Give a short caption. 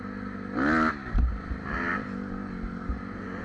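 Dirt bike engine running on a trail ride, heard from on board, its pitch rising and falling as the throttle opens and closes.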